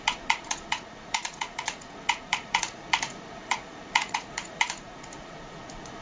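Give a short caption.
Typing on a computer keyboard.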